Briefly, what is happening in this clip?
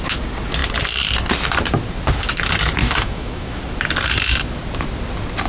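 Scattered quiet stationery handling: clicks and taps of washi tape rolls and tools set on the desk, and a few short rustles and scrapes of paper and tape being handled and pressed onto a journal page.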